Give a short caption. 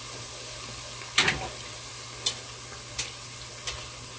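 Batter-coated Oreos deep-frying in hot oil.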